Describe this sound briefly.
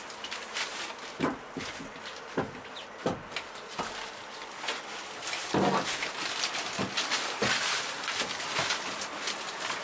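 Scattered clicks, knocks and rustling as someone moves about inside a backhoe loader's cab and handles the camera.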